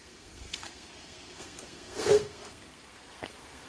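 Footsteps on fallen plaster and debris strewn across a floor, a few faint scuffs with one louder step about two seconds in.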